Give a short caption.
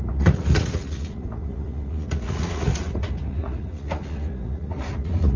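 Rummaging through kitchen cupboards and drawers in search of a utensil: scattered knocks, clicks and rustling, with a few sharper knocks spread through it.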